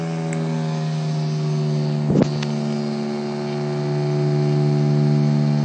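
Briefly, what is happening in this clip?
Guitar string sustained by an EBow, its steady tone and overtones gliding slowly down in pitch as a stepper motor turns the tuning peg down to D, about 73 Hz.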